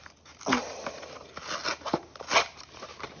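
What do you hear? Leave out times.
Cardboard-backed plastic blister package of a die-cast toy car being torn open by hand: irregular tearing and crinkling in bursts.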